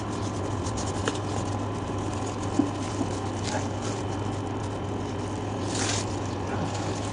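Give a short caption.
Soft, scattered rubbing and light taps of paint being worked onto a leather bag, over a steady low hum.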